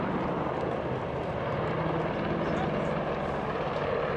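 AgustaWestland Apache AH1 attack helicopter flying past, its rotor blades beating fast and steadily over the engine noise, growing a little louder near the end.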